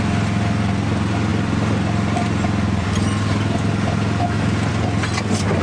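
Small engine of a drivable theme-park ride car running steadily as it is driven along, a constant low hum.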